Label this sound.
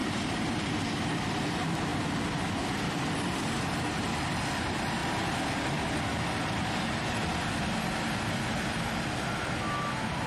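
electric locomotive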